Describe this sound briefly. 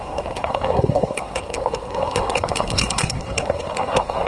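Hamster drinking from the metal spout of a cage water bottle: its licks knock the ball in the spout, making irregular sharp clicks and light rattles, sometimes in quick clusters.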